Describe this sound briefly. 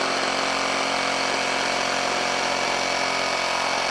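Flex 24V cordless jigsaw on high speed with orbital action off, cutting yellow pine with a multi-purpose blade.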